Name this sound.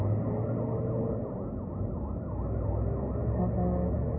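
fire truck siren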